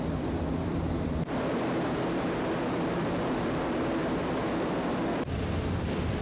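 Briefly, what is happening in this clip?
Ferry at sea: a steady rush of wind and water with a low engine hum underneath.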